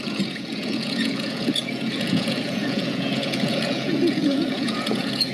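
Steady low engine hum, with the voices of a crowd talking.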